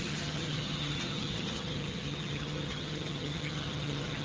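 Steady mechanical drone and hiss of paper core production machinery running, with a brief high hiss fading out at the very start and a faint click near the end.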